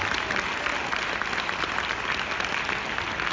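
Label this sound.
applause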